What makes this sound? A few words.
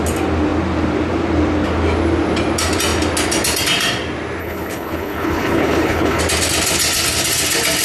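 wood lathe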